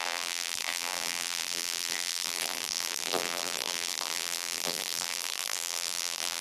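Chunks of fatty pork sizzling in hot oil in a large wok, with a metal spatula clinking and scraping now and then as the meat is stirred and scooped.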